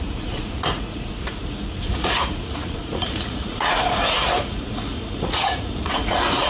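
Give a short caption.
Spoon scraping and knocking against the inside of a metal pot while stirring a thick, grainy coconut mixture. The strokes are irregular.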